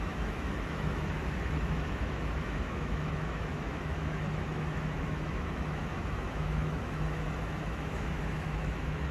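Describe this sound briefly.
c2c Class 357 Electrostar electric multiple unit pulling out of the platform.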